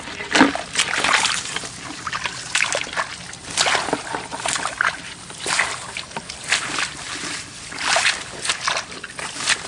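Shallow rice-paddy water sloshing and splashing in irregular strokes, a few each second, as it is stirred and waded through.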